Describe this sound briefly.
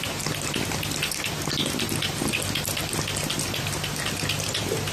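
Domestic cat lapping water from a plastic basin.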